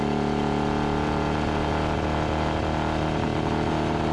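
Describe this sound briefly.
Vintage racing motorcycle engine running hard, heard from onboard the bike.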